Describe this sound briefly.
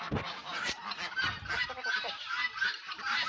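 A mixed backyard poultry flock of ducks, guinea fowl and chickens calling all at once at feeding time. Many short, overlapping honks and cackles keep up without a break.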